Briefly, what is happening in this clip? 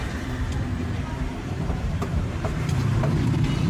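A large knife slicing cooked beef on a round wooden chopping block, with a few sharp clicks as the blade meets the board, over a steady low rumble of street traffic.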